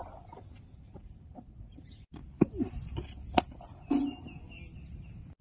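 Sharp knocks of a cricket bat striking the ball in the nets, a few times, the loudest about three and a half seconds in, followed by a brief voice.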